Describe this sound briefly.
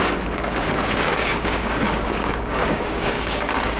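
Rustling and scraping as a leather bag is handled and turned over against clothes inside a cardboard box, with small irregular crinkles and taps.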